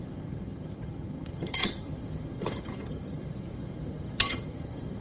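A few sharp clicks and taps of small hand tools and parts being handled on a workbench, the loudest about four seconds in, over a steady low hum.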